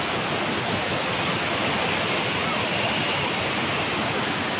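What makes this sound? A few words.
waterfall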